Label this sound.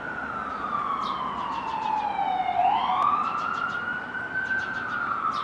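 siren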